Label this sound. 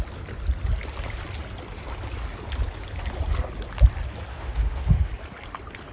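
wind noise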